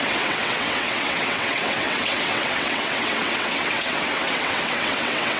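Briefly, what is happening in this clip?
Steady rain falling on clay-tiled roofs and the yard, an even hiss of drops.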